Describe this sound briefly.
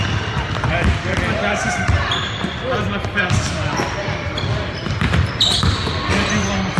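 Indoor pickup basketball: a basketball bouncing on a hardwood gym floor with repeated sharp knocks, sneakers squeaking in short high chirps, and players' voices calling out, all echoing in a large gym.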